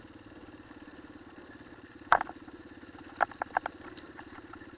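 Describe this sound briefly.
Single-cylinder enduro motorcycle engine running steadily at low revs on a rocky trail.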